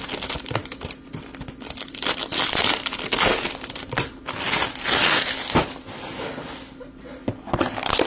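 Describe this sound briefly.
Foil baseball-card pack wrappers crinkling and being torn open, in repeated bursts of rustling with short pauses between them.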